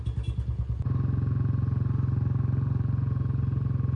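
Motorcycle engine ticking over with an even pulse, then about a second in it gets louder and settles into steady running as the bike pulls away.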